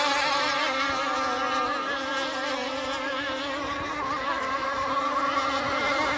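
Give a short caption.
Several radio-controlled model racing hydroplanes running at full speed, their engines giving a high-revving, pitched note that wavers up and down as the boats work round the course.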